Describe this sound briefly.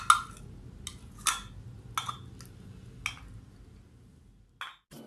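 A few light knocks.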